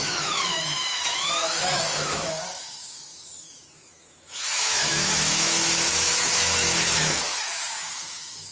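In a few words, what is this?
power drill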